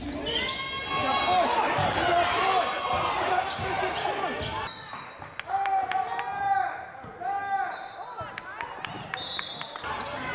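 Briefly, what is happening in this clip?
Basketball game in a gym: a ball bouncing on the hardwood court amid players' and spectators' voices.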